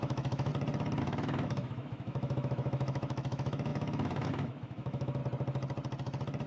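An engine running steadily with a rapid, even pulsing beat, dipping briefly twice.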